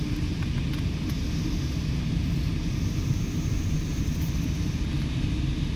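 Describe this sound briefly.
Steady low rumble of a Boeing 747-8 in flight on approach, heard inside the passenger cabin: its GEnx engines and the rush of air over the airframe.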